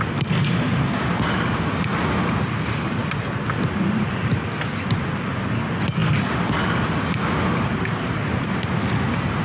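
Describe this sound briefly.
A football being juggled and kicked: a dozen or so sharp thuds of foot on ball at irregular intervals, over a steady background rumble.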